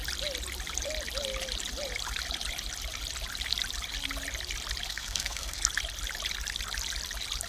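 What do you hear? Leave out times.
Mountain-stream waterfall: water pouring steadily over a ledge, a constant splashing rush with a low rumble beneath.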